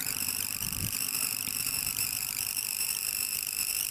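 Steady low-level background hum with faint high whining tones, and one soft low thump about a second in.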